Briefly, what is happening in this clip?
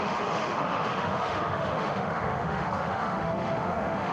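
Aermacchi MB-339 jet trainers of an aerobatic formation flying by: loud, steady jet noise.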